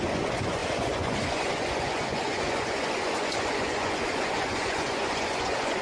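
Shallow river water running steadily over rocks and stones.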